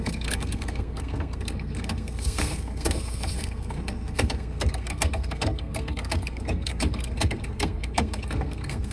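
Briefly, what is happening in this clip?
Trailer jockey wheel being wound down by its hand crank, a steady run of small mechanical clicks and rattles as the trailer's coupling head is lowered toward the car's tow ball, over a low steady rumble.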